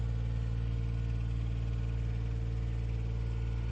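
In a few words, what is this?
engine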